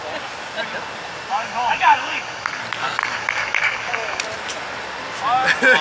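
Five sharp hand claps in quick succession, about four a second, a little past halfway, with a couple of fainter claps after them. Voices shout on an outdoor field before the claps, and a laugh comes near the end.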